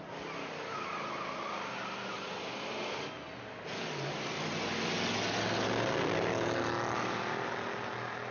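Two pre-1960s cars drive past side by side in an eighth-mile drag race. Their engines grow louder to a peak about six seconds in, then fade as the cars draw away.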